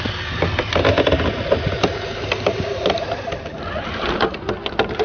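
Radio-controlled rock crawler's electric motor and geared drivetrain whining as it climbs, with many short clicks and knocks from the tyres and chassis on the rock.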